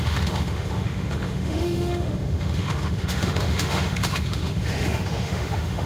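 Steady wind rumble on the microphone over shallow seawater, with small splashes and lapping from people wading close by.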